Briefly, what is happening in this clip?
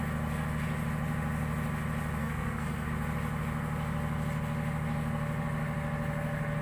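Ship's diesel machinery running with a steady low drone and a faint higher hum.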